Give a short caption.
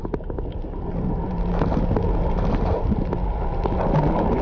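Water gurgling and sloshing around a camera held at and under the sea surface, over the steady hum of a boat motor.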